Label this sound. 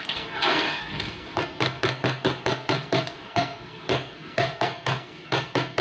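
knocking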